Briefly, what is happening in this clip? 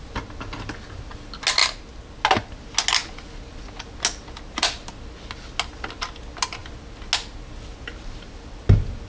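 Sharp, irregular plastic clicks and taps as a battery-powered air-mattress pump's housing and battery compartment are handled.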